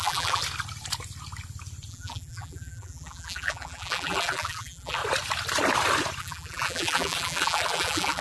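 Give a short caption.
Water splashing and sloshing in short irregular bouts, with trickling in between, as water is disturbed by hand during fishing.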